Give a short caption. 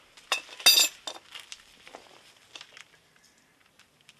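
Scattered metal clinks and clicks of a socket and air impact wrench being fitted onto a lawn mower's blade bolt.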